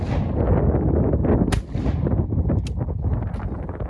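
Two shotgun shots fired less than two seconds apart, each a sharp report with a short ringing tail, followed by two fainter sharp cracks near the end. Wind buffets the microphone throughout.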